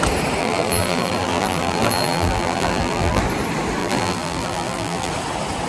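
Steady rush of a mountain river flowing over rocks, easing slightly about four seconds in, with a few faint clicks in the first half.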